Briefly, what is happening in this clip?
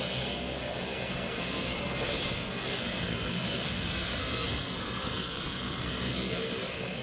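Aircraft engines of a regional airliner passing close by, loud and continuous.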